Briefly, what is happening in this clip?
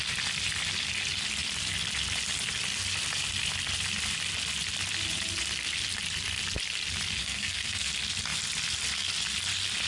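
Pieces of field rat meat frying in hot oil in a nonstick pan, a steady sizzle, with scattered light clicks of wooden chopsticks against the pan as the pieces are turned.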